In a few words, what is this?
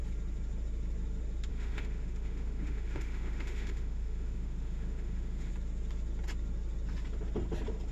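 truck engine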